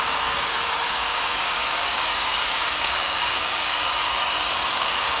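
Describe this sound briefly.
Corded electric chainsaw running steadily while its bar carves into the dry deadwood of a bonsai trunk.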